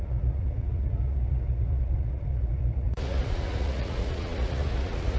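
Hot-air balloon propane burner firing, a sudden loud roar that starts about halfway through and holds steady, over a constant low rumble.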